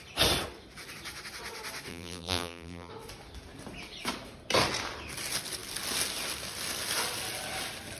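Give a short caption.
Feed being put out in a bird coop.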